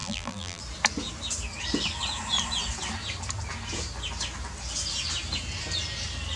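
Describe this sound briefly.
A flock of house sparrows and Eurasian tree sparrows chirping, many short overlapping chirps throughout, over a low steady rumble.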